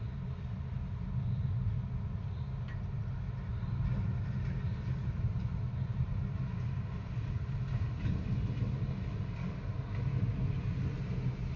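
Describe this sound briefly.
Continuous low rumble of thunder during a thunderstorm, going on without separate claps; the speaker finds such constant rumbling unusual.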